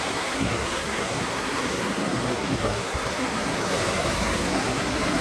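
Mediterranean surf breaking and washing up a sandy beach, a steady rush of waves, with wind rumbling on the microphone.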